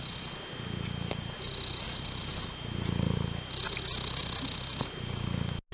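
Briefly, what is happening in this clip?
Tabby domestic cat purring steadily.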